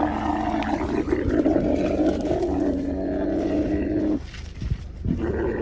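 Dromedary camel bellowing in long, rough groans as it is hauled down by its lead rope to kneel, an angry camel protesting at being couched. The bellowing breaks off for about a second about two-thirds of the way through, then starts again.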